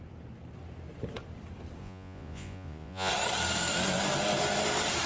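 A couple of light clicks, then a corded electric drill starts about three seconds in. Its motor whine rises quickly to a high steady pitch as the bit bores into the edge of a plywood panel.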